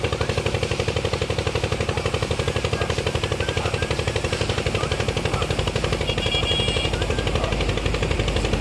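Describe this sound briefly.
An engine running steadily with a fast, even knocking pulse, its level unchanging throughout.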